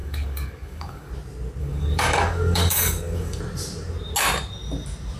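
Steel kitchen utensils clinking and clattering: a handful of sharp metal knocks, the loudest about three seconds in and another near the end.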